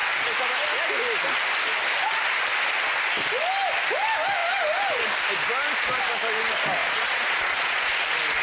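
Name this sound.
audience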